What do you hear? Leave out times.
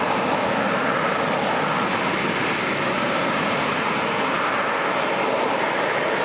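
Harrier jump jet hovering, its Rolls-Royce Pegasus turbofan giving a loud, steady jet noise that holds without letting up.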